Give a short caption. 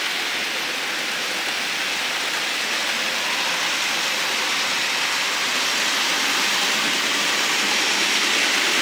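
Hornby and Bachmann OO gauge model trains running round a layout.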